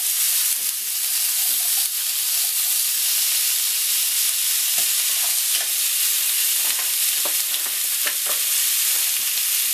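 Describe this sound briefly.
Thinly sliced pork and onions sizzling in a hot nonstick frying pan.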